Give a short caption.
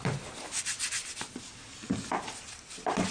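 Hands working bread dough on a floured wooden board: irregular soft thumps and pats as pieces of dough are slapped and pressed on the wood.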